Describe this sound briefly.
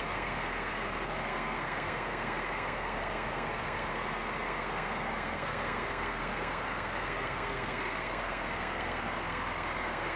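Steady machinery noise in a large factory hall: an even rush with a constant low hum.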